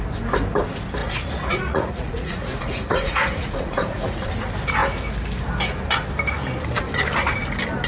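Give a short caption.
Scattered clinks and knocks of a metal ladle and spoon against a large clay mortar as ingredients are dropped in and stirred.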